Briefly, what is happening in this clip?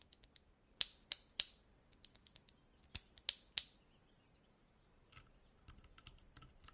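Gateron Milky Yellow linear switch pressed again and again in a gasket-mounted 65% keyboard with PBT keycaps.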